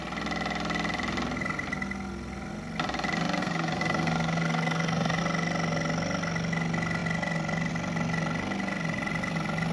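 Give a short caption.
Scroll saw running and cutting through a pine board along a traced curve: a steady motor hum with the blade's fast reciprocating chatter.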